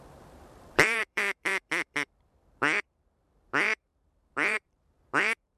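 Mallard duck call (манок) blown close by: a quick run of five short quacks, then four slower, longer quacks about a second apart, the calling used to bring ducks in to the decoys.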